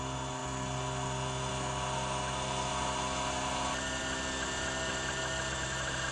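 Vixen Sphinx SXW mount's motor drives slewing the telescope to a go-to target, a steady electric whine with a buzzing edge. The tone changes about three and a half seconds in, and the higher part of the sound cuts off near the end as the slew winds down.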